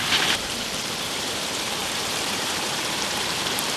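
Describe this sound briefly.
Trevally pieces with crushed black pepper and curry leaves sizzling steadily in hot oil in a pan.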